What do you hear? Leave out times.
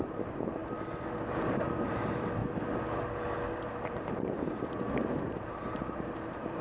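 Bicycle rolling along an asphalt road, heard from a camera mounted on the bike: steady tyre and wind noise on the microphone, with a few sharp knocks.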